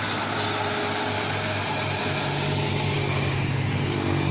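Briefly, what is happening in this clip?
Diesel engine of a heavy tanker truck labouring up a steep climb, growing steadily louder as the truck approaches and passes.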